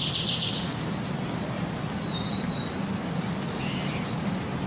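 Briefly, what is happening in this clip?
Small birds chirping and singing.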